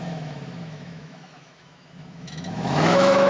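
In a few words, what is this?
truck engine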